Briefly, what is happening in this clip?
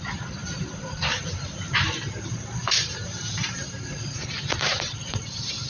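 Insects chirring steadily at one high pitch, with a few short sharp clicks and taps scattered through it.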